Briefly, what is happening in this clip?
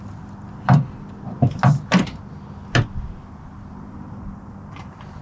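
Swagman e-bike hitch rack parts of metal and plastic being handled and fitted: scattered knocks and clicks.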